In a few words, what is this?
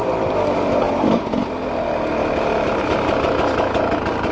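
motorcycle engine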